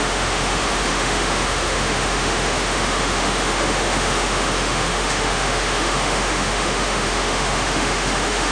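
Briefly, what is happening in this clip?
Steady rush of a shallow stream running over rocks: an even, unbroken hiss of flowing water.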